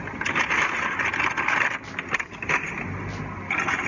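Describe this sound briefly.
A car idling, heard from inside the cabin as a steady low hum, with irregular rustling and clicking as things are handled in the seat.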